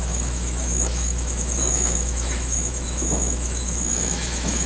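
Crickets chirping in a steady, pulsing high trill, over a faint low hum.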